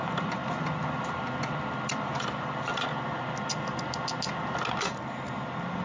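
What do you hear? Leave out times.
Scattered light clicks and knocks of a rubber breather hose and hard plastic engine parts being handled as the hose is pushed under the engine cover.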